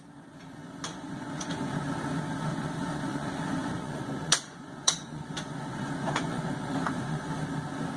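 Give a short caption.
Hammer blows on a hot chisel, splitting a heated steel bar on the anvil for split-rein tongs.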